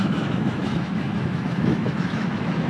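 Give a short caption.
Train of flatcars and a passenger coach rolling past close by: a steady rumble of steel wheels on the rails, with light clacking as the wheels cross the rail joints.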